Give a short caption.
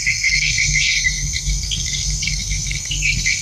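A chorus of night insects, crickets, chirping in high, rapid, overlapping trills, over a steady low hum.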